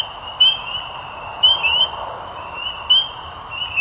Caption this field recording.
After almost a week of temperatures in the upper 50s/lower 60s, the temperature dropped and these Pseudacris crucifer chorus frogs became a little subdued by 12am on a Saturday night. For many years, this marsh has been one of several local sites for the state's annual frog and toad survey. From 1882-1902, this site bordered the roadbed for the Bear Lake & Eastern Railroad. Stereo mics (Audio-Technica, AT-822 & Aiwa CM-TS22), recorded via Sony MDs (MZ-NF810 & MZ-R700, pre-amps) and Tascam DR-60DmkII.